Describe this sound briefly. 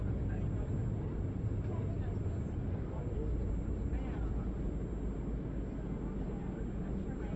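Inside a moving coach bus: steady low engine and road rumble filling the cabin, with faint passenger voices in the background.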